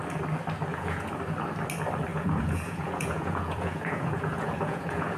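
Pork intestine curry boiling in a pot with a steady bubbling, broken by a few light clicks and taps.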